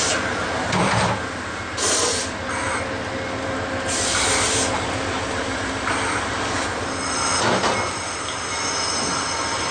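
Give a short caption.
Amtrak passenger cars rolling past on snowy track.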